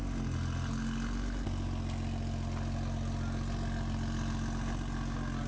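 BMW M340i's B58 turbocharged straight-six idling through a newly fitted Active Autowerke exhaust: a steady, deep, round note rather than a raspy one. The note shifts briefly about half a second in, then settles again.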